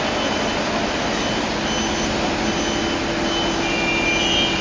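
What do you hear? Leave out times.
Steady background street traffic noise.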